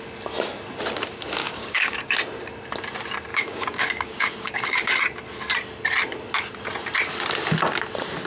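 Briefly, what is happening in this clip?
A plastic handheld camera stabilizer grip being handled.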